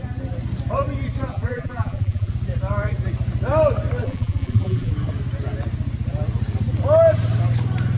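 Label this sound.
chatter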